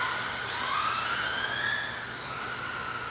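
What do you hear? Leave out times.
Electric motors of several radio-controlled racing trucks whining, their pitch rising and falling as they accelerate and slow around the track.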